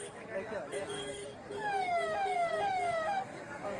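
An emergency vehicle's siren sounding over crowd talk: for about a second and a half near the middle it gives rising sweeps that each drop back abruptly, roughly two a second.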